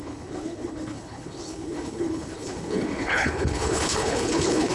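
A loft full of racing pigeons cooing, the cooing growing louder toward the end. A few short clicks and taps come about three to four seconds in.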